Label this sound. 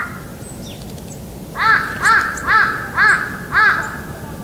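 bird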